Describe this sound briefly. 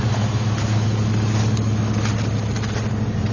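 Toyota 4x4 truck's engine running steadily at an even low pitch, with scattered sharp clicks over it.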